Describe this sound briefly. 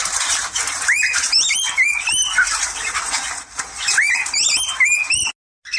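Cockatiel mating calls.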